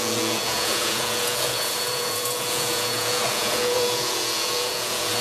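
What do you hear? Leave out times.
Bissell upright bagless vacuum cleaner running steadily with a constant motor whine as it is pushed back and forth over a dirty carpet.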